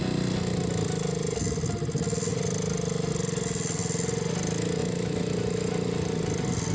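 Motorcycle engine running steadily while riding along a rutted dirt track.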